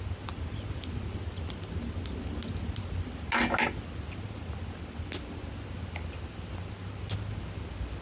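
Metal scissors snipping pieces off lip balm sticks: a loud double snip about three and a half seconds in, then two short sharp clicks of the blades, with faint ticks of handling before.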